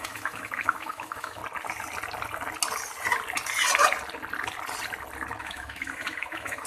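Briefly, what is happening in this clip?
Thin snakehead fish and potato curry boiling in a wok.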